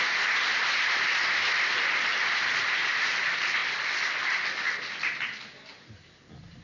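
Audience applauding after a punchline, a dense steady clatter of many hands that dies away about five and a half seconds in, heard through an old cassette recording.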